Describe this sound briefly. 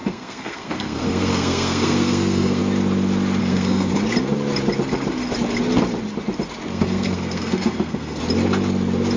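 Toyota Land Cruiser Prado 150 rally car's engine heard from inside the cabin, driving hard along a muddy track.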